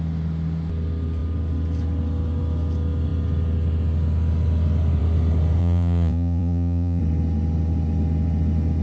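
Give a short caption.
Mini excavator's diesel engine running steadily at close range under hydraulic load while its arm lifts a long steel H-beam on a sling.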